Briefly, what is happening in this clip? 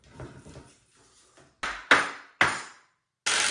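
Edited run of woodworking power-tool sounds, broken by abrupt silences. A sliding miter saw cuts 2x4 lumber.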